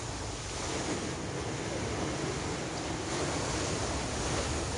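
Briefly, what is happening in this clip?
Floodwater rushing over a deep road ford while a Land Rover Defender ploughs through it, pushing up a bow wave.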